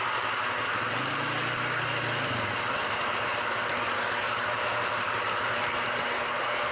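Garden-scale model train running along its track, heard from a camera riding on one of its cars: a steady rolling rush of wheels on rails over a low hum. The low hum briefly rises and falls in pitch about one to two and a half seconds in.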